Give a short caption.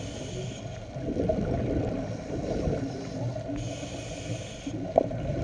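Scuba diver breathing through a regulator underwater.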